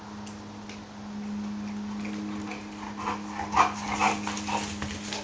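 A black Labrador and a young whitetail deer at rough play, the dog carrying a soccer ball. About halfway through comes a quick run of scuffling footfalls and muffled dog noises, loudest for a moment near the middle, over a steady low hum.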